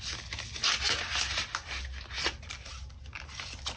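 Paper banknotes being handled: a stack of cash rustling, with a series of short, crisp flicks and crinkles.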